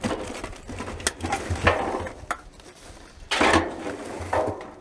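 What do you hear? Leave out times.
Rubbish being rummaged through in a rusty steel drum bin with a gloved hand and a reach grabber: irregular knocks, rattles and rustles, with clinks of cans and bottles striking each other and the drum. A few clinks ring on briefly.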